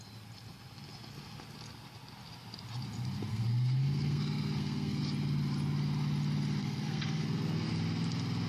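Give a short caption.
A horse's hooves beating on a dirt arena as it is ridden at a lope.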